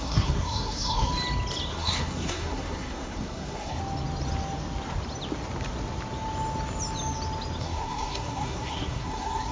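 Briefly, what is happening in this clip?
Birds chirping and singing, faint, over a low rumble.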